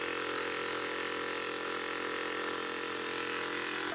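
SCA Outback Devil 12-volt direct-drive piston air compressor running with a steady, even hum as it pumps up a 50-litre air tank.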